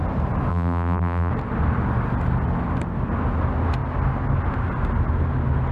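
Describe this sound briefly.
A vehicle's engine running with a steady low hum, with a few faint clicks.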